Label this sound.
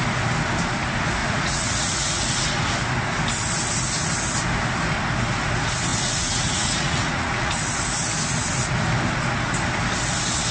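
paint sprayer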